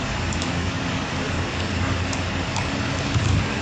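A few faint computer clicks over low room hiss: mouse clicks choosing a menu item, then keyboard key presses as a name is typed near the end.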